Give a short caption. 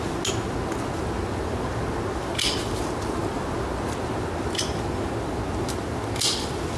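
Pruning shears snipping through the thin stems of a white Lady Banks rose.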